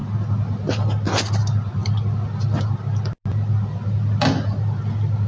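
A few sharp light clicks and knocks, spaced irregularly, over a steady low hum; the sound cuts out completely for an instant about halfway through.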